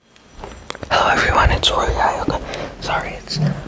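A person whispering close to a phone microphone, with a couple of sharp clicks near the start.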